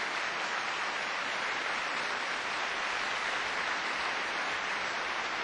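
Large audience applauding steadily, a dense, even clapping that holds at full strength.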